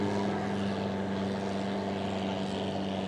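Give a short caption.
Thai long-tail boat's engine running steadily as the boat speeds across the bay: a steady, even drone with several fixed tones.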